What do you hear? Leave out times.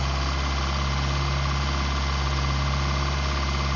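Mercedes-Benz 190SL four-cylinder engine idling steadily on its twin Solex carburetors while it warms up, shaking enough to shake the camera.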